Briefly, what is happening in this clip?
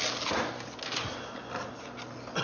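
Wrapping paper rustling and tearing as a gift is unwrapped.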